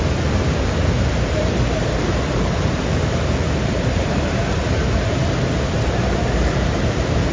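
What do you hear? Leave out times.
Fountain jets in an indoor pool splashing down into the water: a steady rush of water.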